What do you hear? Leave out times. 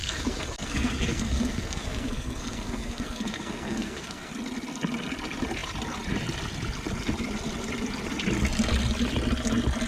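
Water trickling and splashing.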